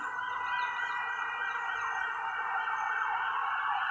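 Emergency vehicle siren sounding in quick repeated rising-and-falling sweeps over a steady high-pitched hum, growing louder toward the end.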